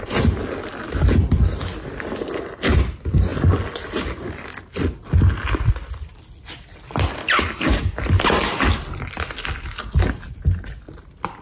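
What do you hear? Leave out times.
Hands squeezing, stretching and kneading a large lump of glossy slime in a glass dish: irregular squishing and sticky clicking as the slime is pressed, pulled apart and folded.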